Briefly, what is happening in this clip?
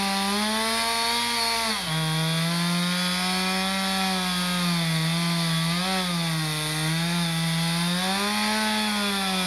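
Two-stroke chainsaw cutting through the base of a big dead pine tree, its engine pitch wavering as the chain bogs under load and picks up again.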